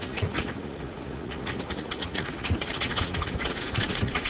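Typing on a computer keyboard: a fairly faint, quick and irregular run of key clicks, with a short pause about a second in.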